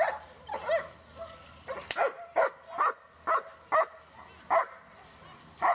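German Shepherd barking repeatedly and excitedly as it lunges on the leash at a decoy in protection training. The first barks come with rising, whining yelps, then come as single sharp barks about twice a second. A sharp crack sounds about two seconds in.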